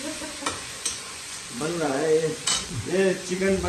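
A metal spatula stirring and scraping in a steel kadai of frying vegetable curry over a gas burner, with a steady sizzle and a few sharp clinks of metal on the pan.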